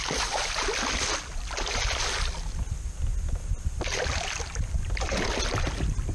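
Hooked redfish thrashing at the surface beside a kayak, splashing the water in repeated bursts over a steady low rumble.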